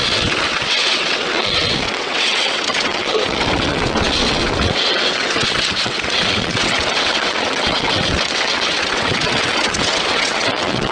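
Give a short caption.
Scott Voltage FR 730 mountain bike running fast down a dirt trail: tyres on loose dirt and stones, with the bike rattling in many small knocks over the bumps. Wind buffets the action camera's microphone in repeated low surges.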